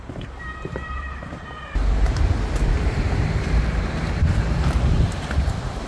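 Footsteps on a stone-paved path, with a brief high call about half a second in. From about one and a half seconds in, wind buffets the microphone with an uneven low rumble.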